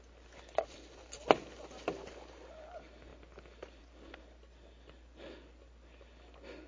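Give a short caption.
Footsteps and body pushing through dry scrub: leaves and twigs crackling and brushing.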